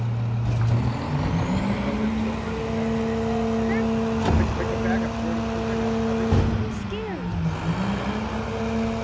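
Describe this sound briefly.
Rear-loader garbage truck's diesel engine idling with a steady hum.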